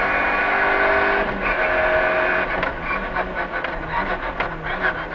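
Rally car engine heard from inside the cabin, running steadily and then changing note about one and a half seconds in as the car slows for a chicane. From about halfway on come many short, sharp clicks and knocks.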